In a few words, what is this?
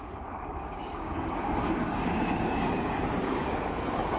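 train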